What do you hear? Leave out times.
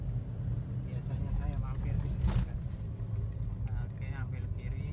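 Steady low rumble of a car's engine and tyres heard from inside the cabin while driving along a street.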